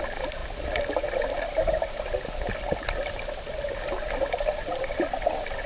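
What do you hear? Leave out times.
Muffled underwater ambience picked up by a camera in a waterproof housing: water moving and sloshing with a low rumble and a faint steady hum.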